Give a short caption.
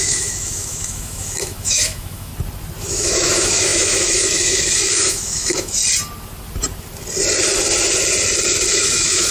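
Kitchen knife slicing down through a block of kinetic sand.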